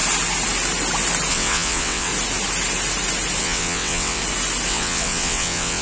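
Steady splashing and churning of water as a dense mass of Nile tilapia crowds and thrashes at the pond surface.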